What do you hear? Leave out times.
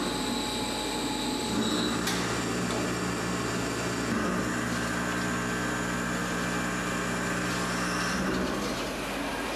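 Face mill roughing a 1.2311 tool-steel block on an FPT Dino vertical CNC machining center's TVS spindle head: a 63 mm four-insert cutter at 900 rpm takes heavy 1.2 mm passes. It makes a loud, steady cutting drone with humming tones that shift abruptly several times.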